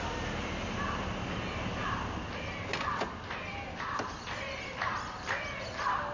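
A car door clicking open about three seconds in, followed by several more sharp clicks spaced about half a second to a second apart, over a steady low street rumble.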